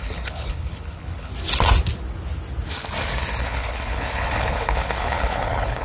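Masking tape being peeled off a painted canvas: a sudden loud scrape about one and a half seconds in, then a steady, quieter peeling noise through the second half.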